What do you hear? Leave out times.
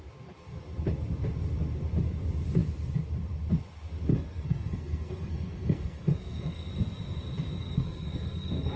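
Express train running on jointed track, heard from an open coach window: a steady low rumble with knocks from the wheels over rail joints and a thin, steady squeal of wheel flanges against the rail.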